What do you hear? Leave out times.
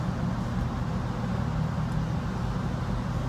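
Steady low machinery drone with a constant hum, unchanging throughout.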